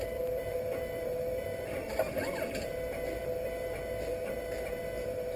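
3D printer running steadily as it prints, its stepper motors giving a constant whine, with brief rising and falling pitch sweeps a little over one and a half seconds in.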